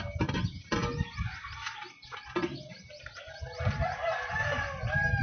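A rooster crowing, strongest a little past the middle, with other birds calling, over irregular low rumbling.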